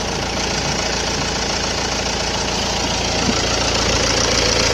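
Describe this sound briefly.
Car's diesel engine idling steadily with the bonnet open.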